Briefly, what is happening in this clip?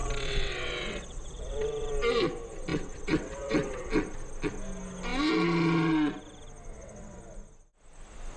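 Red deer stag roaring in the rut: a series of long bellowing roars and short pulsed grunts.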